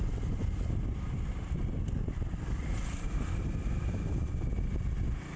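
Wind rumbling on the microphone of a moving Hero Glamour motorcycle, its 125 cc single-cylinder engine running underneath with road noise. The rumble eases briefly near the end.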